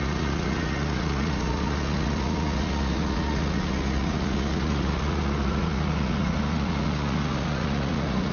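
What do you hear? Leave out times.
1953 Detroit Diesel 3-71, a three-cylinder two-stroke diesel, running steadily under power as a sawmill power unit.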